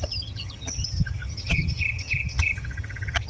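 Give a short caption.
Wild songbirds chirping and calling in the background, with soft rustling of duck feathers being plucked by hand.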